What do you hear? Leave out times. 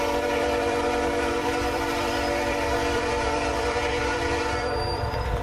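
Amtrak Superliner passenger cars rolling past with a steady low rumble. A diesel locomotive horn sounds from the head of the train.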